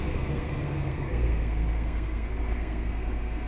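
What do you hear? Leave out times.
Scania K280 city bus heard from inside the cabin, near its rear-mounted engine: engine and road noise as the bus slows with the engine note falling.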